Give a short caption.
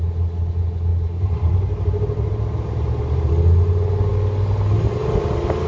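Truck engine running through a tailpipe fitted with two novelty turbo-sound exhaust whistles. It is revved up and down.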